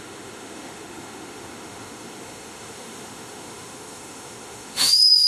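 Fleischmann 135/2 live steam boiler hissing steadily, then, about five seconds in, a short, shrill blast of its steam whistle that is far louder than the hiss and cuts off sharply after under a second.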